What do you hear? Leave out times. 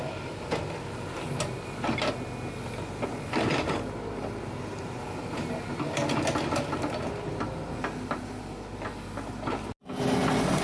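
Hitachi ZAXIS compact excavator running steadily as it digs, its engine hum broken by a few short knocks and clanks from the arm and bucket.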